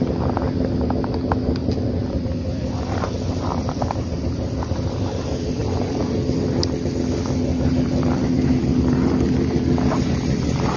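An engine idling steadily, its low even hum growing a little louder about two-thirds of the way through.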